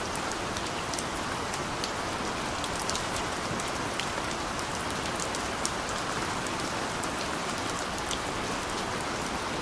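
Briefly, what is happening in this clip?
Steady rain falling, an even hiss with scattered sharp ticks of individual drops landing.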